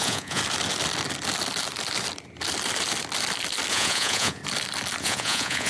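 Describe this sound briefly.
Thin plastic piping bag crinkling as it is handled and filled with mashed potato dough. It comes in two long loud stretches, with quieter rustling between.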